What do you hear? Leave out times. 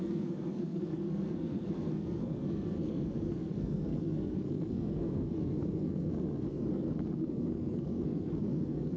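Cabin noise of a Boeing 757 on its takeoff roll: the engines at takeoff power and the rumble of the runway, heard from inside at a window seat over the wing as a steady, loud, low rumble.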